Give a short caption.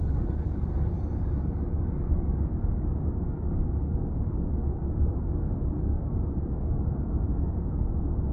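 Steady low rumble of a car driving at speed: road and engine noise heard from inside the cabin.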